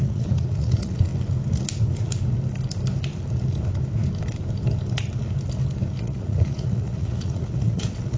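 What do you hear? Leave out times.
Wood fire burning in a fireplace.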